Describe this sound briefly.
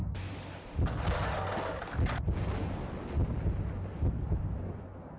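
Dramatic trailer soundtrack.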